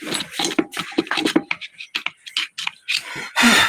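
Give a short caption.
A thin metal tool scraping and clicking in quick short strokes against the tin shim packed around a ball bearing in a power tiller's clutch pulley, trimming the excess shim that tightens the loose bearing collar. The strokes thin out.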